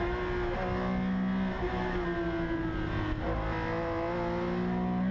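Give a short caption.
Porsche 911 ST's air-cooled flat-six racing at high revs, heard from inside the cockpit. The note climbs steadily in each gear and falls sharply at each of several gear changes.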